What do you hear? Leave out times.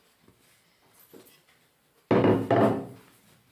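Hands tipping risen yeast dough out of a bowl onto a floured wooden table.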